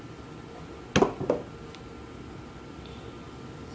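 A heavy steel Linotype knife block being set down and turned over on a wooden workbench: a sharp knock about a second in, a smaller knock just after, and a light click near the end.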